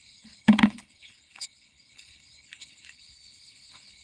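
A chorus of crickets chirping steadily in a high pitch, with one brief knock about a second in and a few faint clicks.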